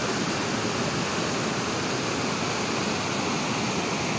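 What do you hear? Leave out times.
Small waterfall cascading over rocks into a stream pool: a steady, loud rush of falling and churning water.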